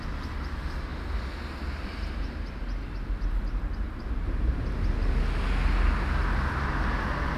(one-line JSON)
{"title": "Beynost, Place de la Gare, an old man walking slowly to his car", "date": "2009-03-18 15:27:00", "description": "An old man walking slowly, then going away with his car.\nPCM-D50, SP-TFB-2, binaural.", "latitude": "45.83", "longitude": "5.01", "altitude": "182", "timezone": "Europe/Paris"}